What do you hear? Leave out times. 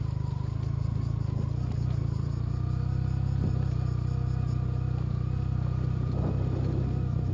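Yamaha TDM 850 parallel-twin engine running steadily as the motorcycle rides a rough gravel track, with knocks and rattles as it rolls over stones.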